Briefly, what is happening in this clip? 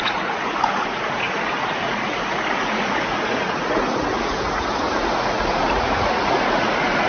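Shallow mountain stream running over stones.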